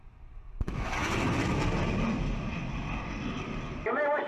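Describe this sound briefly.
Fighter jets making low, fast passes: loud jet engine noise in several separate stretches, cut abruptly from one to the next.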